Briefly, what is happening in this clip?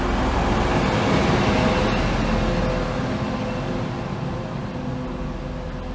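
TransPennine Express Class 185 diesel multiple unit's Cummins engines running as the train moves off along the platform, a low rumble with several steady engine tones that gradually fades.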